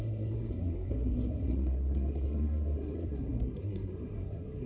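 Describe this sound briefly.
Low, uneven rumble of a car's engine and tyres heard from inside the cabin while driving slowly on a wet road, with a few faint clicks.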